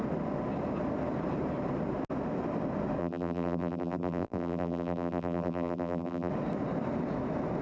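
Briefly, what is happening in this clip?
Steady engine and airflow noise inside a Boeing 737 cabin in flight.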